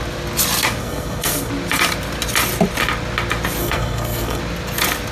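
Telescopic fishing rod being handled, with about a dozen light, irregular clicks and taps as its sections knock together.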